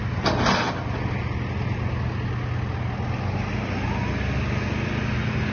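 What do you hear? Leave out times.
JCB 3CX Eco Sitemaster backhoe loader's four-cylinder diesel engine idling steadily.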